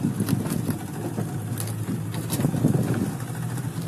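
A fishing boat's engine running steadily with a low hum, with scattered knocks and clicks on top.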